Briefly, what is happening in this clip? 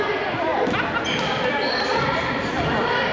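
Basketball bouncing on a gym's hardwood floor during a game, with players and spectators calling out throughout.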